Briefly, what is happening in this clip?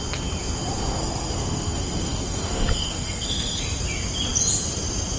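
Steady high-pitched insect chorus, several unbroken trilling tones at once.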